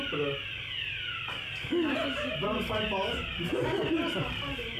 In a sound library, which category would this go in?
Sound effects > Other mechanisms, engines, machines